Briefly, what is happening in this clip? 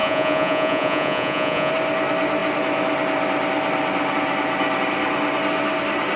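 XY OQ 7000A 300 mm table napkin folding machine running steadily, feeding tissue paper through its rollers: an even mechanical whir with several held whining tones.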